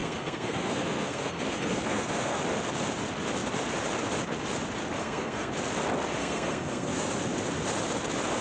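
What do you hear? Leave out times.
Steady rushing hiss of skis running over groomed piste snow, mixed with wind buffeting the camera microphone.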